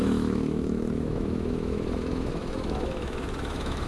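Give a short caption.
A vehicle's engine runs steadily, heard from on board while moving, over a low rumble of road noise.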